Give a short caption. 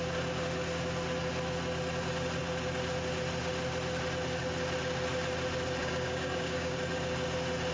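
Steady hum of running ship's deck machinery: a constant mid-pitched tone over a low drone, with no change in pitch or loudness.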